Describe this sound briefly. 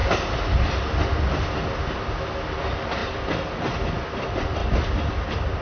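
Diesel train running past.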